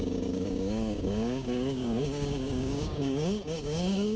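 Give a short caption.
Yamaha YZ125's two-stroke single-cylinder engine under way.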